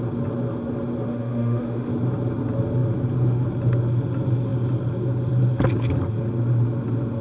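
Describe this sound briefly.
Motorcycle engine running steadily at low speed, heard from on the bike.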